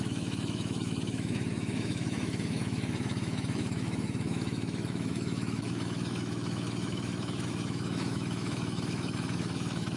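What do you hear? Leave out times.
Portable engine-driven rice thresher running steadily while threshing rice stalks, a continuous even engine and machine drone with no change in speed.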